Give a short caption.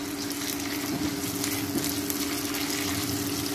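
Potato chunks and sliced onions sizzling as they fry in hot oil in a wok, stirred with a silicone spatula. A steady low hum from the induction cooktop runs underneath.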